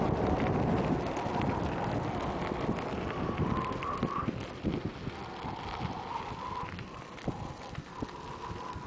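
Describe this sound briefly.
A GT Avalanche 2.0 mountain bike ridden over a gravel road: tyres crunching and the loaded bike rattling and clattering, with wind buffeting the microphone.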